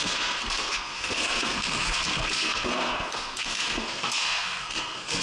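Hockey play on a concrete floor: a steady scraping hiss of sticks and feet on the concrete, broken by sharp knocks of stick, ball or puck roughly every second.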